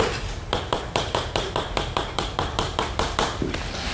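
Chalk tapping on a blackboard in quick, even strokes, about five a second, as a row of small plus signs is drawn. The tapping stops a little before the end.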